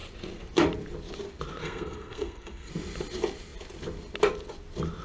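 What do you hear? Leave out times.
Scattered metal clinks, knocks and rustling from hands and tools working on the sheet-metal base, burner access and gas line of a gas water heater, with several louder clanks.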